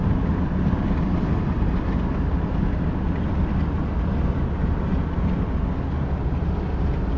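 Steady road and wind noise inside a car cruising at highway speed, a loud, even rush heaviest in the low end.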